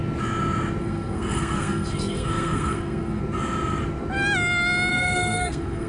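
Hungry stray tabby cat meowing: four short meows about a second apart, then one louder, drawn-out meow that rises and then falls, about four seconds in.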